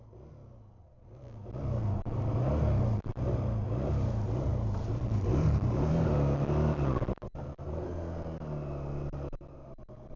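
Honda CD185T 180cc four-stroke twin engine, running quietly at first, then revving up and down over and over from about one and a half seconds in, before settling to a steadier note near the end.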